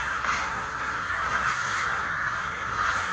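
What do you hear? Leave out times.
A huge flock of crows cawing all at once: a dense, continuous chorus of overlapping caws with no pauses.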